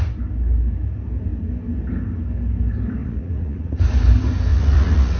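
Film soundtrack played loud through 5.1 home-theatre speakers: a deep, steady rumble, muffled with the high end gone for the first few seconds, then fuller and brighter from about four seconds in.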